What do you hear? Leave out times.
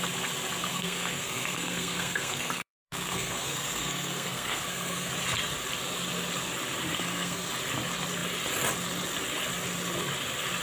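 Pieces of half-cake dough deep-frying in hot oil, a steady sizzle, with a few light knocks of a wooden spatula as the pieces are turned.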